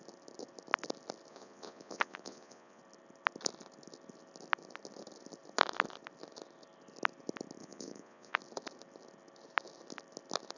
Baltakarčiai, Lithuania, VLF listening
some "whistlers" heard. and rhytmic clicks of "electric shepherd" in the meadow
Utenos rajono savivaldybė, Utenos apskritis, Lietuva, 10 August 2022